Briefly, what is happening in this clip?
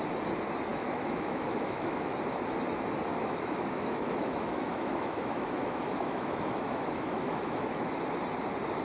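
Shallow rocky stream rushing over boulders and small cascades: a steady, unbroken rush of water.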